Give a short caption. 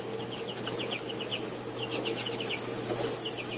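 House finches and goldfinches chirping and twittering at a feeder in short, rapid runs of high notes.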